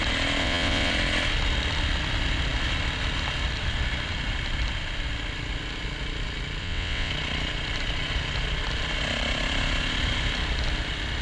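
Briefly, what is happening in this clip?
Yamaha dirt bike engine running under way on a dirt road, its note rising and falling, over a heavy low rumble.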